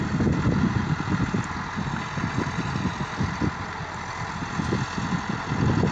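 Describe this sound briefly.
Massey Ferguson 385 tractor's four-cylinder diesel engine labouring under load in third low gear, pulling an 11-tine cultivator through hard ground.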